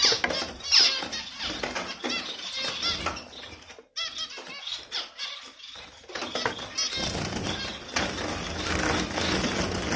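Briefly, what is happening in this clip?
Caged finches fluttering their wings in a wire cage, disturbed by a hand reaching in, with short chirps and rustling among them.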